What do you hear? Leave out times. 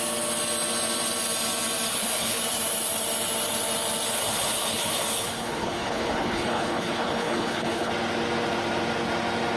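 Metal lathe running steadily while turning a GG25 cast-iron workpiece.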